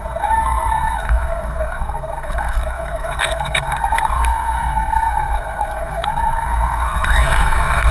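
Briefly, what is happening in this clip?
Electric motor and gear drivetrain of an Axial SCX10 RC crawler whining, rising and falling in pitch with the throttle, as it churns through floodwater with splashing. The sound is picked up by a camera mounted on the truck and breaks off briefly several times.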